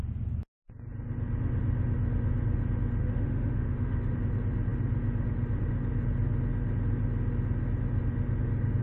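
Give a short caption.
Steady low machine hum with several held tones.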